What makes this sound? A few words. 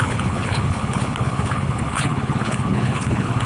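footsteps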